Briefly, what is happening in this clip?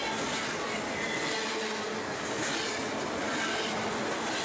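Double-stack container cars of a freight train passing close by at speed: a steady, loud rush of wheels on rail with faint squealing tones from the wheels.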